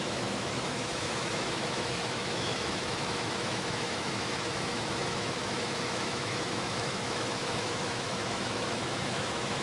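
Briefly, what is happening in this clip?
6FT-PA soybean grits milling machine running steadily: an even rushing noise with a faint steady hum in it.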